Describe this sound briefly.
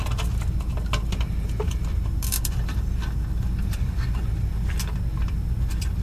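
Scattered light clicks and scrapes of small parts or tools being handled, over a steady low hum.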